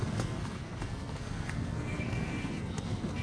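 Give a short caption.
Steady engine and road rumble of a moving vehicle in city traffic.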